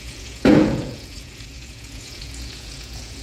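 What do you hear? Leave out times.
Three steaks frying in melted butter in a pan, a steady high sizzle.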